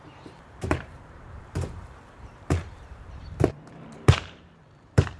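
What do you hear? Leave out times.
Steel hand tampers pounding earth-filled bags to compact them.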